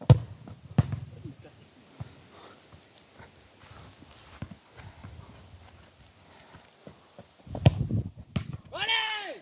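A football kicked sharply, with a second lighter strike about half a second later, then soft touches and footsteps on grass; near the end another knock of the ball and a person's drawn-out shout.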